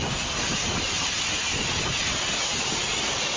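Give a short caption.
Jet-wash lance spraying high-pressure water onto a car, rinsing off the foam: a steady, loud hiss of the spray.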